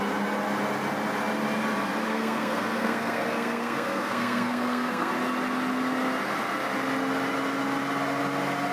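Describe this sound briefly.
Porsche Boxster S flat-six engine running under load on a chassis dynamometer, its rear wheel driving the rollers. The pitch rises slowly and steadily as the revs climb.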